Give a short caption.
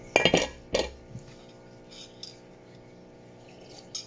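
A kitchen knife and cut bottle gourd pieces knocking against a stainless steel bowl.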